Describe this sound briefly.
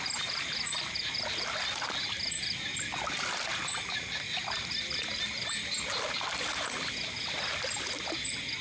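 Night chorus of insects chirping steadily.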